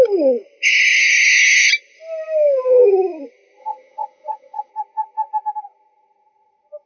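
Owl calls. A wavering call that falls in pitch opens the sequence, followed by a harsh, hissing screech and a second falling call. Then comes a quick run of short toots, about four a second, that stops a little past the middle, with a few scattered toots near the end.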